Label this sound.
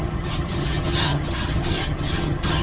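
paintbrush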